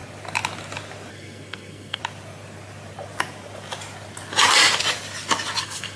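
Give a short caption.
Small cardboard product box being handled: scattered light clicks and scratches of fingers on card.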